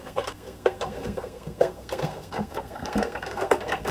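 Screwdriver working small screws out of a metal equipment case: a run of quiet, irregular clicks and ticks as the screws turn and the case is handled.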